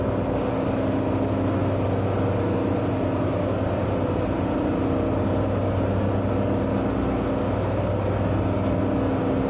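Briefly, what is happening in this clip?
Steady low machinery hum of running plant equipment.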